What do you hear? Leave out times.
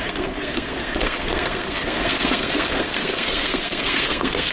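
Electric mountain bike descending a muddy forest trail: continuous tyre and riding noise with frequent knocks and rattles from the bike over bumps.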